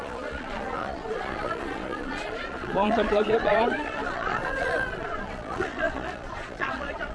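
Overlapping chatter of shoppers and vendors in a busy market, with one voice closer and louder about three seconds in.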